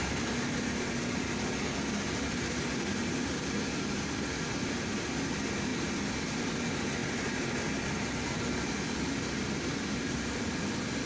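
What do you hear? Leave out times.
Textile waste recycling line running: the steady din of a row of NSX FS250 fibre-processing machines and their ducting.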